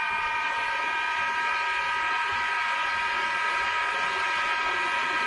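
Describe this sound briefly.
A small electric motor whining steadily: several high, even tones that hold without change.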